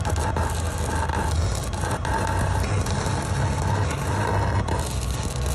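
Electric arc of a handheld mini stick welder, its rod electrode burning against a steel bar, giving a steady crackling hiss.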